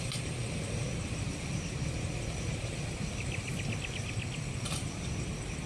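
Open-air ambience: a steady low rumble, a quick run of about eight high ticks about three and a half seconds in, and two sharp clicks.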